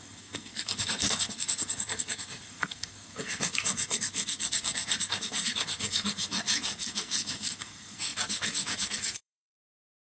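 A walnut kernel rubbed back and forth over a dry, scratched wooden tabletop: fast scratchy strokes, about five a second, with short pauses and a sharp click about a second in. The sound cuts off suddenly near the end.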